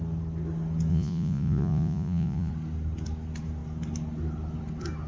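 Steady low hum of an idling engine, with a few faint clicks over it.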